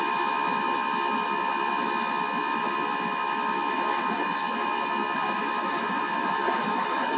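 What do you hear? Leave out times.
Common rail injector test bench running steadily through a Bosch injector's flow test. Its high-pressure pump drive whirs and the injector under test fires continuously, with several steady high tones above the mechanical noise.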